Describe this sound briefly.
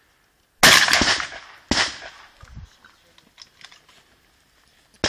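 Shotgun fired repeatedly.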